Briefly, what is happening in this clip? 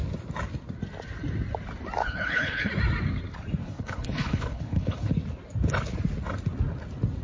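Horses cantering on a sand arena, a continual run of dull hoofbeat thuds.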